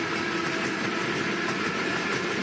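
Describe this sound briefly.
Electric suburban multiple-unit trains running through a station.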